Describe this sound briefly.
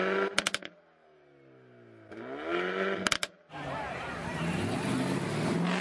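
Car engines revving hard in a string of short clips of different cars cut together, including a classic Mercedes-Benz rally car. The revs climb and fall again and again.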